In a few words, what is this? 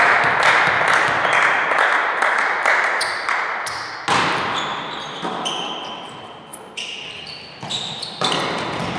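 clapping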